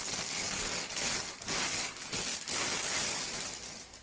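Clear plastic packaging crinkling and rustling as it is pulled off a foam-wrapped parcel, irregular and fading toward the end, with a short knock at the very end.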